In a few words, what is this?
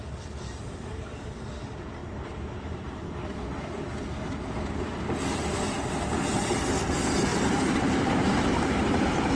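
diesel locomotive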